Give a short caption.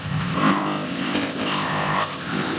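Enduro motorcycle engines revving hard off-road, the pitch climbing and dropping again and again as the throttle is opened and closed.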